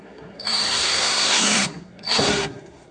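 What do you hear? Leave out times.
DeWalt cordless drill/driver driving sheet-metal screws into an oven's metal panel.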